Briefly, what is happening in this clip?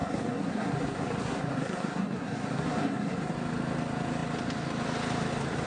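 A small engine running at a steady speed, a constant drone, heard from a ride-on miniature railway train as it travels along the track.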